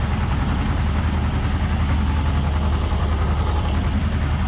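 Farm tractor's diesel engine running steadily under load, heard from inside the cab as it pulls a potato ridger through the rows; a deep, even hum with no change in speed.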